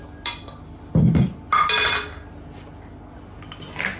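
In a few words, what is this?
dishes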